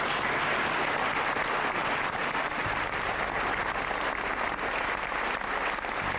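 Audience applauding, breaking out suddenly just after the start and then keeping up steadily.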